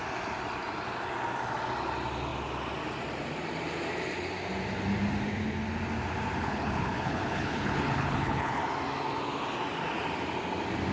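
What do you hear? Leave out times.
School bus engines running and pulling away as buses turn out one after another and pass close by, with the low rumble swelling as each accelerates.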